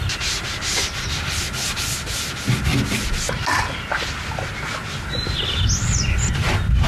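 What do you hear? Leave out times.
Repeated scrubbing strokes against the inside walls of a chest freezer as it is washed out.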